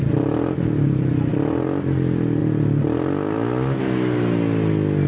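Honda PCX 160 scooter's single-cylinder four-stroke engine running through an aftermarket round stainless muffler with an end cap. It is given a couple of short throttle blips, then a longer rev that rises for about two seconds and falls back toward idle.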